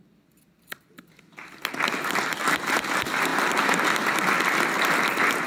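Audience applauding: a few scattered claps about a second in, swelling into full, steady applause about two seconds in.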